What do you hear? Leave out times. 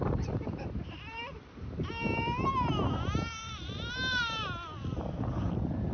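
Newborn baby crying while being wrapped in fabric.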